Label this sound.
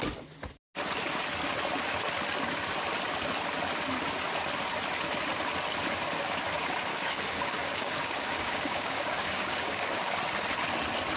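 stream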